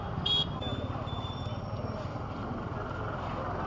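Street traffic noise with people talking in the background, and a short vehicle horn beep about half a second in.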